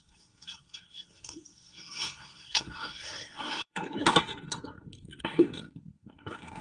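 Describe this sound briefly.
Spoons and a steel ladle clinking against plates and a steel cooking pot during a meal, with chewing between the clinks.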